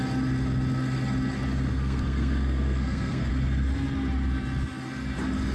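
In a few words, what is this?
tractor engine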